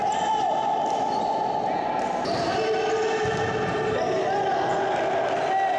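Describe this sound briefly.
Indoor futsal game sounds in an echoing sports hall: the ball thudding on the court floor and players calling out, with abrupt changes where the footage is cut.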